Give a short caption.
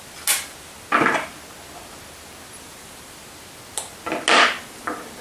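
Small hand-work sounds: a few sharp clicks and short scrapes as a plastic glue paddle works in a plastic tray and walnut miter keys are pressed into the slots of a wooden box.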